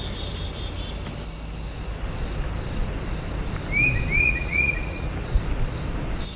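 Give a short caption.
Insects chirping steadily in woodland.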